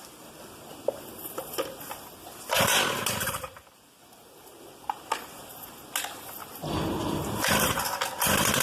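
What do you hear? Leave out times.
Stihl MS 880 chainsaw's large two-stroke engine being cold-started after five months unused. There is a long series of uneven knocks and pops as it is cranked over by the pull cord. After a short pause it catches and runs, its speed swinging up and down briefly before it settles into a steady run.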